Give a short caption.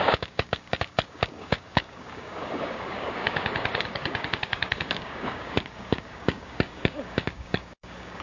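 Paintball markers firing: scattered sharp pops.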